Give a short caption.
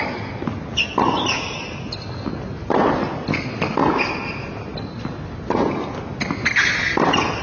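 Tennis rally on a hard court.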